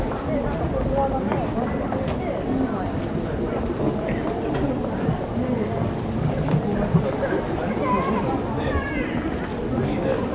Yoyogikamizonochō, Shibuya-ku, Tōkyō-to, Japonia - Meiji Jingu
Meiji Jingu during the last day of the year. Recorded with Zoom H2n